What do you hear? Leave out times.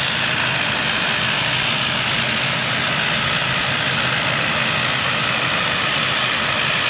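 ATR-72 turboprop engines running with the propellers turning, a steady whine and propeller drone.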